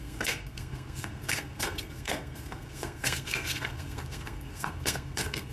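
A deck of tarot cards being shuffled by hand, packets of cards slapping and clicking against the deck in an irregular string of soft snaps, a few each second.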